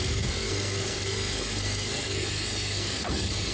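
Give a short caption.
Steady hum and hiss of an automatic screw assembly machine.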